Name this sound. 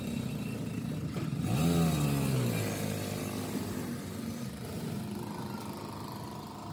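motorcycle engine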